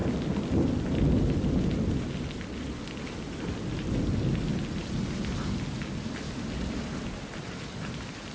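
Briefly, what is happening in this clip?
Steady rain drumming on a corrugated metal house roof.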